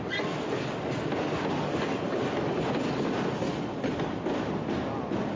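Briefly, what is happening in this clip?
Freight train of autorack cars rolling past close by: a steady, loud rumble of steel wheels with clickety-clack over the rail joints.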